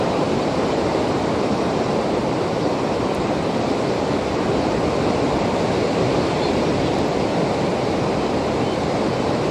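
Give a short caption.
Ocean surf breaking on rocks below a sea cliff, heard from above as a steady, even wash without separate crashes, with some wind.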